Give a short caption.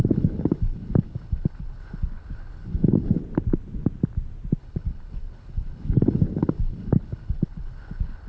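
Recorded lung sounds.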